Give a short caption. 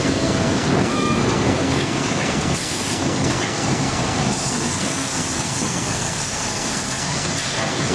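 Sawmill log-processing machinery running: a steady, loud mechanical din with a hissing top end as logs feed along roller conveyors into the machines.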